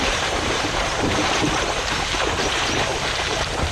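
Water rushing and lapping along the side of a moving canoe, a steady wash with small irregular splashes, with wind buffeting the microphone.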